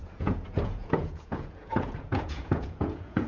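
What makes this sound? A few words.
footsteps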